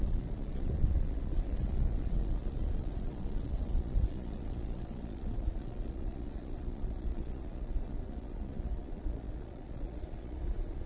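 Steady low rumble inside a moving car on a rain-soaked road: tyre and road noise mixed with rain, easing gradually over the last few seconds.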